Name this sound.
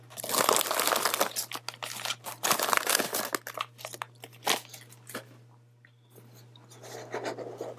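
packaging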